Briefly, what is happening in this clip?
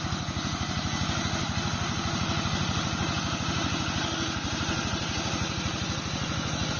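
Small engine of a walk-behind brush mower running steadily with an even, rapid firing beat while the mower cuts through undergrowth.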